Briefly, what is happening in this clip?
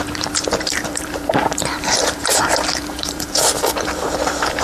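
Close-miked eating: biting and chewing soft, saucy braised meat, with many short sharp mouth clicks and the sound of pieces being torn apart by hand.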